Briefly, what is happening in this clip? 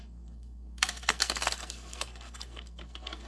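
A deck of oracle cards being shuffled by hand.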